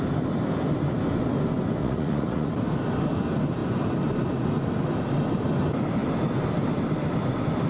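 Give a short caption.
Steady cabin noise inside a Cessna Citation Mustang business jet: an even rushing of airflow and engine noise from its twin turbofans.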